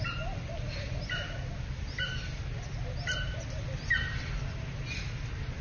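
An animal giving short, sharp calls about once a second, one a little louder just after four seconds in, over a steady low hum.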